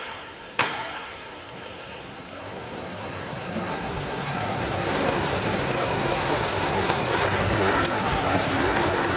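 Two sharp bangs, one at the start and one about half a second in. Then the 6.2-litre V8 gas engine of a 2015 Ford F250 Super Duty idles, growing louder over the next few seconds and then holding steady.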